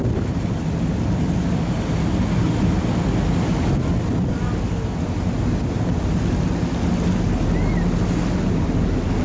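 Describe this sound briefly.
A boat's engine droning steadily, mixed with wind buffeting the microphone and the wash of water.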